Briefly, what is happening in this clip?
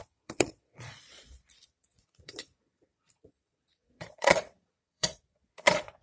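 Scattered sharp clicks and knocks of felt-tip markers being handled on a tabletop and dropped into a plastic pen cup, about six in all.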